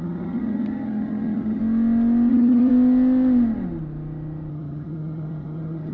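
Chevrolet Colorado pickup's engine at full throttle, heard from inside the cab, rising in pitch as it revs out, then dropping suddenly about three and a half seconds in as the transmission upshifts. After the shift it runs on at a lower, steady pitch. This is a baseline 0-60 run with the factory manifold catalyst still in place.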